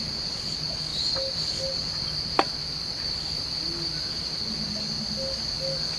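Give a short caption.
Steady, high-pitched drone of a forest insect chorus, crickets or cicadas.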